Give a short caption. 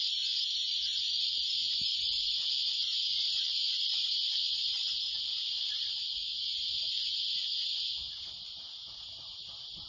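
A dense, steady, high-pitched twittering chorus from a flock of aviary finches, Gouldian finches among them, feeding at a seed dish.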